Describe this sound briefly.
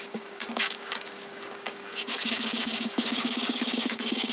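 A small hand sanding block faced with 150-grit sandpaper rubbing back and forth along a thin wooden model wheel spoke in quick, even strokes.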